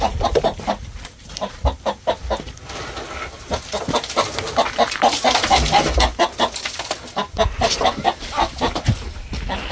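Chickens clucking: a run of many short clucks, busiest in the middle.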